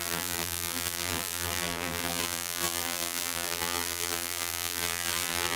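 Plastic garment bags and clothes rustling and crinkling as they are picked through and lifted from a pile, in uneven, irregular rustles.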